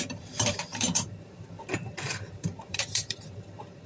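Small wooden knife-handle scales being picked up and handled: a scattering of light clicks and taps.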